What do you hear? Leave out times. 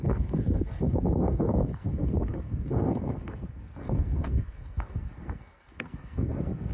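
Wind buffeting the phone's microphone.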